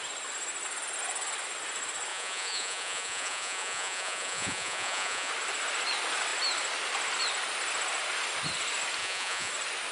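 Forest ambience: a steady, pulsing high insect trill over a soft hiss, with a few short high chirps from about two seconds in and a couple of soft footfalls on the stream rocks.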